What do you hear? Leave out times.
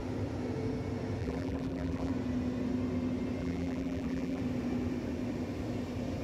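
ÖBB Railjet's electric locomotive, a Siemens Taurus of class 1116, running close by.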